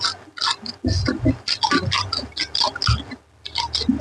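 Close-miked chewing of a person eating a mouthful of rice and curry by hand, heard as quick, irregular clicks, with a short pause about three seconds in.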